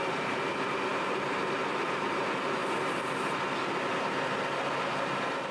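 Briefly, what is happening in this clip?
Colchester Master 2500 lathe running under a facing cut into a metal disc.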